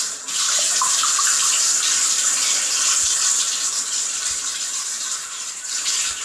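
Water running steadily from a tap, starting abruptly, with a brief dip about half a second in.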